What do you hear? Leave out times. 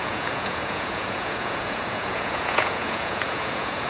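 Steady outdoor background noise, an even hiss without any clear source.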